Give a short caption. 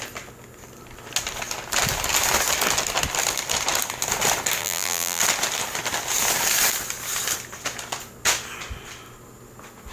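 Shopping bag and its paper wrapping rustling and crinkling as a shoe box is pulled out.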